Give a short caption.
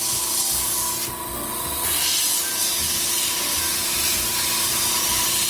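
Paasche H airbrush spraying ink, a hiss of air that swells and eases, over the steady hum of an Iwata Smart Jet compressor running.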